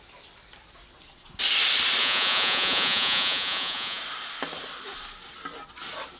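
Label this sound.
tap water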